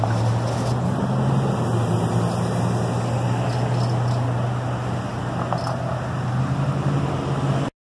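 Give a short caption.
A 2005 Chrysler Town & Country minivan's 3.8-litre V6 running as the van moves about a gravel lot.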